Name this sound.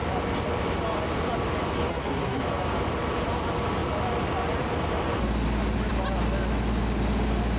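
truck engine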